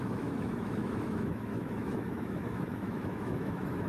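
Steady rumble of a vehicle driving along a highway, engine and road noise heard from inside the cabin, with some wind on the microphone.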